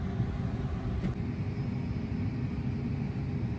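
Steady low rumble of road and tyre noise inside a slow-moving Tesla Model 3; the car is electric, so no engine is heard.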